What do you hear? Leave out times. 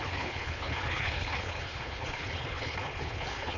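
Container freight train of Koki flatcars rolling past slowly, a steady rumble of wheels on rail with scattered clicks and clacks.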